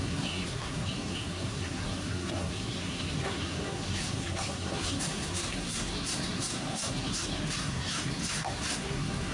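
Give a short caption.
Water sloshing and splashing in an aluminium basin as raw pork is washed by hand.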